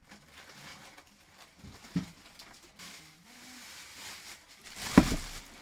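Plastic grocery bags rustling and crinkling as they are handled, with a knock about two seconds in and a heavier thud about five seconds in as a load is set down.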